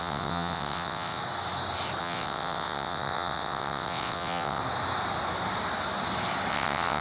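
A steady distant hum, with insects calling over it: a constant high trill and short chirps repeating about two to three times a second.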